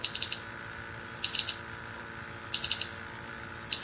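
Ion Science Tiger Select benzene monitor giving its keypad beep as the arrow key is pressed to scroll the soft-key menus. There are four quick high double beeps, about a second and a quarter apart, one for each press.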